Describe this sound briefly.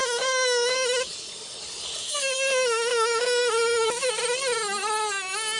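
Angle grinder cutting a sheet of Forex PVC foam board.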